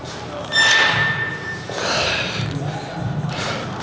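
A metal knock with a short ringing tone about a second in, as the weight stack of a cable machine clanks during a set of single-arm cable tricep pushdowns. Two soft breathy exhales follow.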